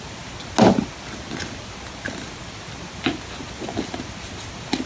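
A kitten playing with a toy mouse: one sharp knock about a second in, then a few faint, scattered taps.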